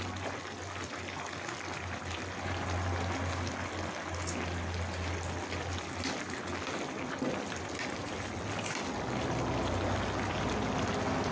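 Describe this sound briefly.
Cap cay broth simmering in an aluminium wok over a gas burner, a steady bubbling hiss.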